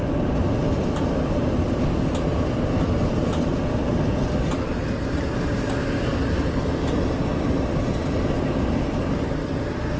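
Maytag Bravos electric dryer running on a test start after repair, its drum turning with a steady low rumble and a few faint ticks.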